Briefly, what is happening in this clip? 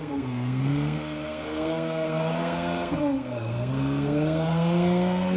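Engine of a lifted 4x4 pickup revving under load as it climbs a steep mud trail.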